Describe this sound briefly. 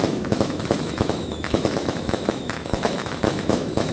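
Strings of firecrackers going off in a rapid crackle of bangs.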